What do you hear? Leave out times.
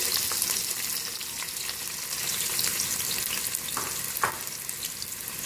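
Sliced onions sizzling in hot cooking oil in a pot, a steady hiss that starts suddenly as they hit the oil.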